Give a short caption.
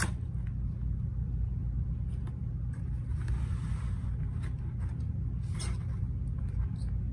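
Cardboard mailer box being handled: flaps folded back and the shrink-wrapped phone box sliding out against the cardboard.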